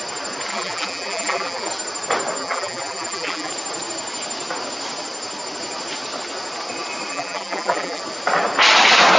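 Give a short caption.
Steady high-pitched drone of insects in the forest, with a few scattered faint clicks.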